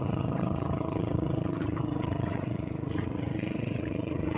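An engine running steadily at an even speed, its pitch holding constant throughout.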